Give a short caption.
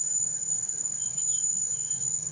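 Forest ambience: a steady high-pitched insect drone that jumps abruptly in level several times, with scattered bird chirps and a few faint knocks.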